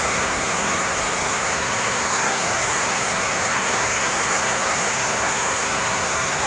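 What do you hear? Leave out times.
Small waterfall falling onto rocks.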